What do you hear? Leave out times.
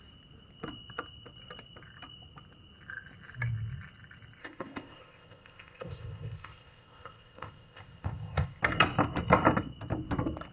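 Metal clinks and taps of hand tools on a Yamaha Vega ZR's engine case as the clutch cover is worked off.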